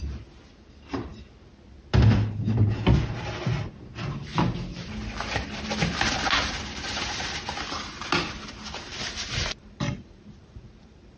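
A plate set down on a steel worktop with a knock. Then a paper bag of flour rustles and crackles for several seconds as flour is poured out onto the plate, stopping abruptly, with a spoon clicking against the plate near the end.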